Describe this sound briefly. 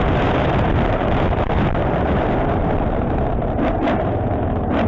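Enduro dirt bike engine being ridden, its revs rising and falling with the throttle, very loud as picked up by a camera mounted on the bike. Knocks from the trail and wind on the microphone break in now and then.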